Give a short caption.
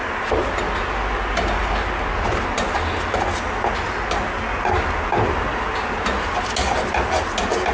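Irregular light taps and clicks with a few louder knocks: a ball of semolina dough being dabbed again and again onto a hot nonstick pan to lay down a thin malsouka (brick) pastry sheet.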